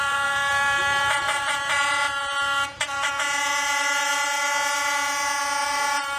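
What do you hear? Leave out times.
Locomotive air horn blaring in one long, steady, extremely loud blast.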